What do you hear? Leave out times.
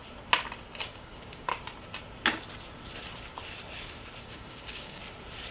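Small steel parts of an impact driver's gear and hammer assembly clicking and clinking as they are handled.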